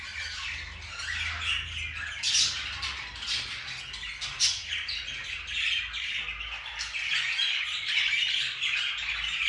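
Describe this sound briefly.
Many caged budgerigars chattering and squawking at once in a continuous dense din, with sharp short chirps throughout.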